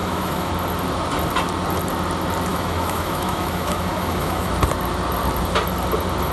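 Steady low hum and noise of a busy shawarma shop, with a few light clicks and clinks.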